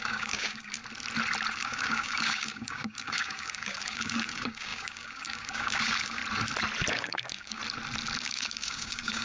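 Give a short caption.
A kayak and paddle working through choppy breaking waves: water splashing and gurgling against the hull in irregular surges.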